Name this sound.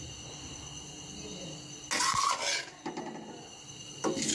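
spoon and pot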